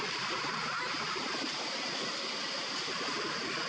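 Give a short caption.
Steady outdoor background hiss, an even rushing noise with a faint high steady tone over it, and no clear monkey calls.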